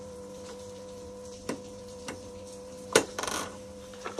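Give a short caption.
Hand tools clicking and small metal parts clinking at uneven intervals as bolts are undone in a car's engine bay.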